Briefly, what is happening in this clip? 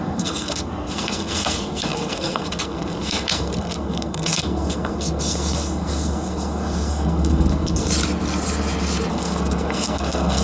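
A strip of white paper being folded and creased by hand into accordion folds, with sharp crackles and snaps of the paper scattered irregularly through it.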